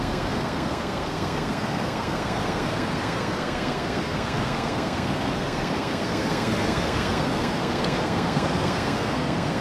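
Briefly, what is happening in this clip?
Small ocean waves washing in over rocks and sand at the water's edge.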